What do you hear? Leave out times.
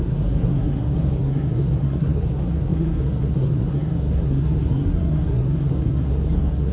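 Helicopter in flight heard from inside the cabin: a steady low drone of engine and rotor with an even hiss over it, unchanging in level throughout.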